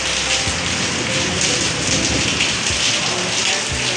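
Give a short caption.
Steady rain falling on roofs and the courtyard, an even hiss of raindrops with no let-up.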